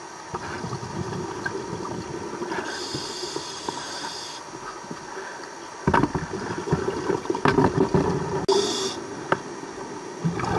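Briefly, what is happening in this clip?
Scuba diver breathing through a regulator underwater.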